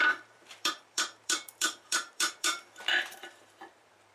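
Hand-hammer blows on a red-hot steel bar over the anvil horn, closing a bend. About ten light strikes come at roughly three a second, each with a short metallic ring, and they stop about a second before the end.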